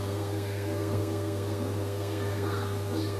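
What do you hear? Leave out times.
A steady low electrical hum, like a motor or appliance running.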